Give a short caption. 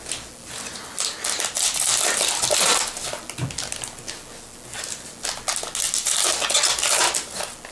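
Foil trading card packs being torn open and crinkled by hand, with faint repeated bursts of crinkling and tearing foil.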